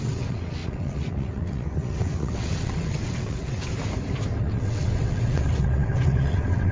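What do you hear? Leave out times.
Mitsubishi Pajero Sport driving slowly, heard from inside the cabin.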